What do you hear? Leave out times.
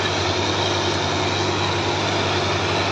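Belarus tractor diesel engines running hard under heavy load, pulling a loaded sugarcane trolley: a steady, loud engine drone.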